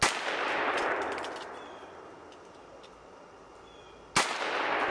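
Two loud shots from a Heritage Rough Rider single-action .22 revolver firing .22 Magnum (CCI Maxi-Mag) rounds, about four seconds apart. Each crack is followed by a long rolling echo that fades over a second or two.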